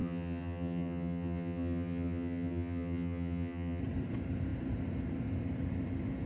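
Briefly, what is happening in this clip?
Excavator's diesel engine running steadily.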